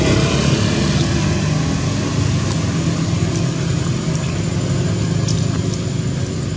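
Steady low rumble of outdoor background noise, with a faint high steady tone above it.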